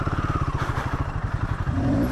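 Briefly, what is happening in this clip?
Royal Enfield Himalayan 450's single-cylinder engine running while the bike is ridden, its pitch rising and falling as the throttle is opened and closed.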